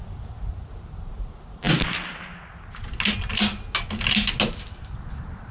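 A single shot from a Bergara B14R bolt-action .22 LR rimfire rifle about one and a half seconds in, a sharp crack. About a second later comes a quick run of smaller metallic clicks as the bolt is worked to eject and chamber a round.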